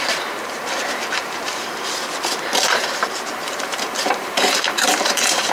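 Paper rustling and crinkling as a sheet is lined up and pressed under a ruler, ready to be torn along its edge, with one sharp crinkle or tap about three seconds in and a quick cluster of rustles near the end.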